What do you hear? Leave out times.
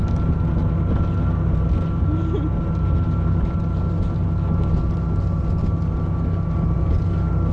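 A motor running steadily: a loud low rumble with a constant high whine that does not change.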